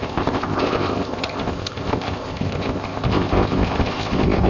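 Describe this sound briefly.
Mountain bike descending a dirt singletrack: wind rushes over the GoPro Hero 8's microphone while the tyres roll over the dirt and the bike rattles and clatters on the bumps. The loudness swells and drops with the riding.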